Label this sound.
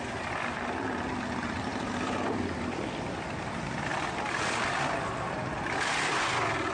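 motorcycle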